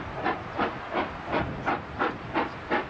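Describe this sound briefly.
GWR 'Hall' class 4-6-0 steam locomotive no. 4920 Dumbleton Hall hauling a train, its exhaust beating loudly and evenly.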